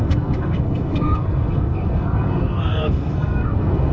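Steady low road and engine rumble inside a car's cabin while it drives at highway speed.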